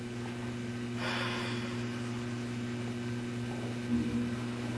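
Steady electrical hum, a low buzz with a few even overtones, with a short hiss about a second in.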